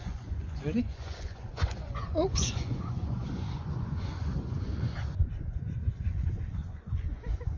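A husky makes short vocal calls: one rising call about half a second in and a wavering one around two seconds in. There is a sharp knock about one and a half seconds in, over a low rumble of wind on the microphone.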